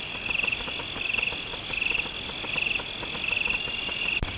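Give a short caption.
Night insects calling.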